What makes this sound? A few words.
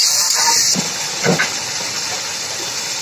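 sizzling pan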